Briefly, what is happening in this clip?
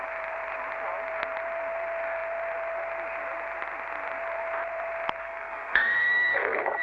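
CB transceiver tuned to 27.555 MHz, giving out a steady band-limited static hiss with a constant low whistle of a heterodyne carrier.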